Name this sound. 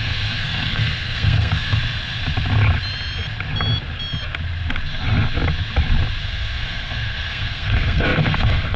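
wind noise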